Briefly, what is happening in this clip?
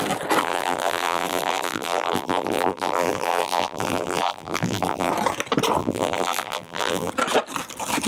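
Inflated latex twisting balloons (260s) rubbing and squeaking against each other as a balloon figure is twisted and handled.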